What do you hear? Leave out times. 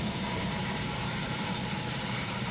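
A car driving on a road, heard from inside the cabin: steady engine and tyre noise.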